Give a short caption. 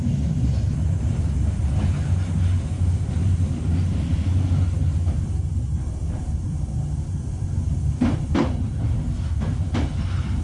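Passenger train running along the line, heard from on board.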